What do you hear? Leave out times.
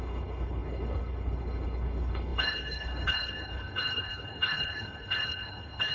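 Siemens Charger diesel locomotive on an Amtrak Pacific Surfliner train.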